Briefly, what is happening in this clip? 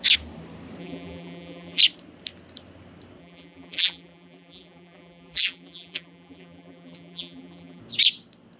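Eurasian tree sparrows chirping.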